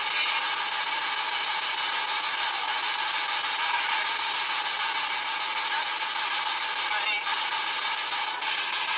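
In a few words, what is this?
background noise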